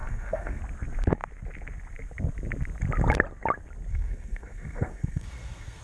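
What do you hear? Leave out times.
Muffled sound of water heard through a submerged action camera: a dull low rumble with scattered knocks and clicks.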